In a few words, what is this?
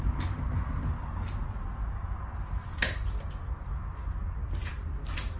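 tool handling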